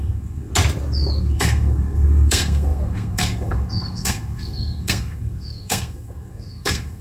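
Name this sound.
hoe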